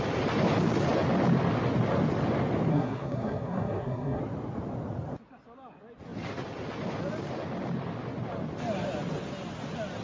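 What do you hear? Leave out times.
Loud, steady roar of a muddy flood torrent sweeping cars down a street, heard through a phone's microphone.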